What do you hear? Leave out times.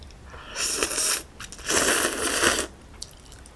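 Several sharp clinks and knocks of chopsticks and tableware against a small aluminium ramyeon pot and glass. Later come two short, loud bursts of ramyeon noodles being slurped.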